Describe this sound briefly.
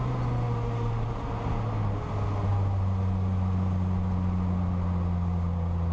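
Mini Cooper race car's four-cylinder engine heard from inside the cabin at racing speed, running hard under road and wind noise.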